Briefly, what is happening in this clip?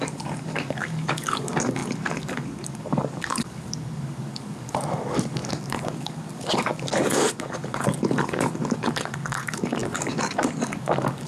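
Close-miked wet chewing and lip smacking of a person eating a chili cheese dog drenched in cheese sauce, a steady run of small sticky clicks.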